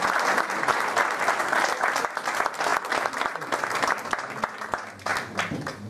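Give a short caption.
Small seated audience applauding steadily.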